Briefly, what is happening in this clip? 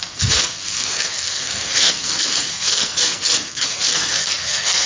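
Disposable plastic gloves crinkling and parchment baking paper rustling as oat cookie dough is rolled into balls and pressed flat on a lined baking sheet: a dense, irregular run of crackles.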